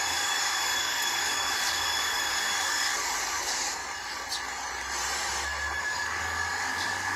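Steady hiss of radio static from a software-defined radio receiver tuned near 431.6 MHz, playing through a laptop speaker while it listens for a car key fob's transmission.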